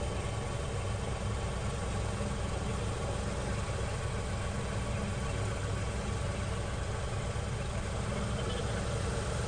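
Douglas DC-6's Pratt & Whitney R-2800 radial piston engine running steadily on a ground run after a governor change, heard from inside the cockpit.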